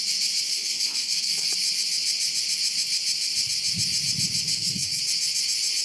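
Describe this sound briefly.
Cicadas singing in chorus: a steady, high, rapidly pulsing buzz.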